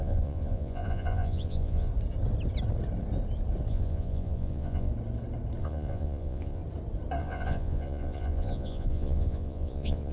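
Scattered high chirps and twitters of American goldfinches, with two louder calls about a second in and about seven seconds in, over a loud, steady low rumble.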